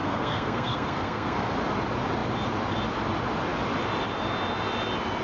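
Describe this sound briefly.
Boeing 747-400's four jet engines making a steady, loud rumble as the airliner climbs away after takeoff.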